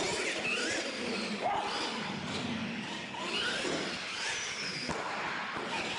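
Several RC monster trucks' electric motors whining, the pitch rising and falling as the throttle changes, with a sharp knock of a truck hitting the floor about three-quarters of the way in.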